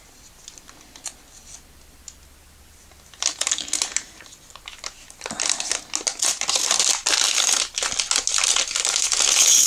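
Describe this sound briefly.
Small clear plastic bag crinkling as hands work it open.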